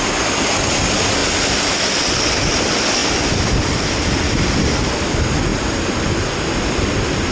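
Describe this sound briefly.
Ocean surf breaking and washing around shoreline rocks, with wind buffeting the microphone in gusts.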